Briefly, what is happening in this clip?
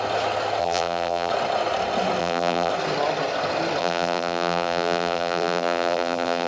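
Steady engine-like running from radio-controlled scale model vehicles, with crowd chatter underneath.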